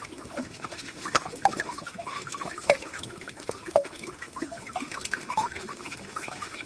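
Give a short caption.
Gentle stream water trickling steadily, a continuous rush dotted with many small, quick plops and gurgles.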